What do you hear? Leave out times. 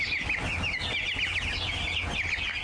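Young chickens peeping rapidly in a dense chorus.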